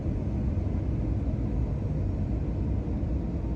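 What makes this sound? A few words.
airliner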